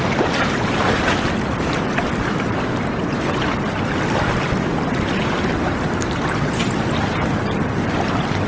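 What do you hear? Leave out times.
Steady rush of flowing river water, with wind on the microphone.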